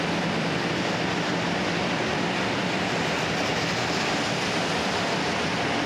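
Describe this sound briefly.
A Hello Kitty–liveried 500 series Shinkansen pulling out of a station, its cars passing with a steady running noise.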